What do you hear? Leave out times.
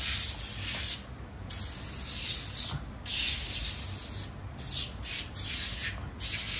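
Aerosol can of Super Clean degreaser spraying into a plastic tackle box.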